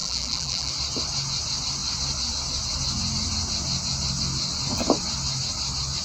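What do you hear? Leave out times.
A steady high-pitched chorus of insects chirping.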